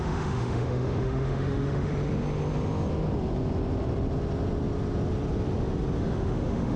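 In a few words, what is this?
car engine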